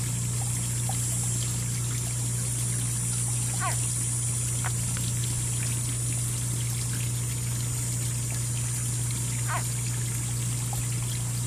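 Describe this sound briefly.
Steady trickling water, an even hiss with no change in level.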